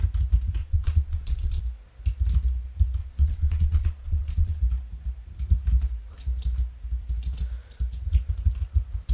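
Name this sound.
keyboard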